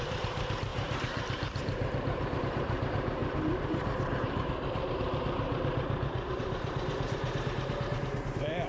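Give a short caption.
The two-cylinder engine of a 1943 John Deere Model B tractor running steadily while it pulls a cultivator through the soil, its exhaust firing in an even, rapid popping beat.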